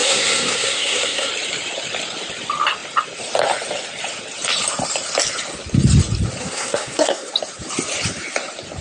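Mixed vegetables sizzling in oil in a lightweight camping pot over a gas canister stove. A wooden spatula stirs and scrapes against the pot, giving scattered clicks and knocks.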